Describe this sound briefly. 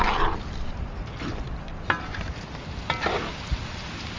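Beef liver, potatoes and mushrooms frying in a large metal cauldron.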